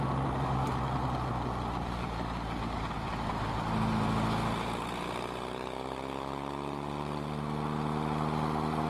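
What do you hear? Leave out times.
1962 Morgan Plus 4's Triumph four-cylinder engine accelerating along the road, its pitch climbing and dropping back at each gear change, with steady wind and road noise in the open cockpit.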